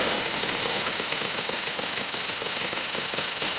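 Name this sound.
model engine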